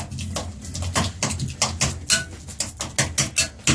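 A hand utensil mashing guacamole in a bowl: a run of sharp, irregular clicks and taps as it strikes the bowl, a few each second.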